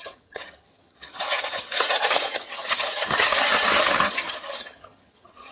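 Plastic wrap crinkling and tearing as it is pulled off a wrapped plush toy, a dense rustling that starts after a quiet second or so and lasts about four seconds.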